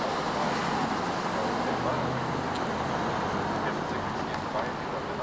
New Paltz, NY, USA - Plattekill and Main Street Corner
This is the main intersection of downtown New Paltz. It was taken outside the local Starbucks during a time where traffic was continuous and people were walking freely downtown. The recording was taken using a Snowball condenser mic with a sock over top to reduce the wind. It was edited using Garage Band on a MacBook Pro.